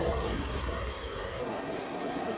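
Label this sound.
flowing water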